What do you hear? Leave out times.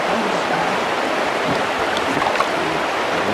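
Steady rush of water over a shallow, rocky river riffle.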